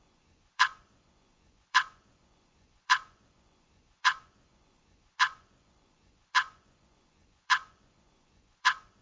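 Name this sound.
clock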